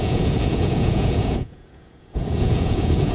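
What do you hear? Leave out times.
Hot-air balloon's propane burner firing in two blasts of steady roaring noise.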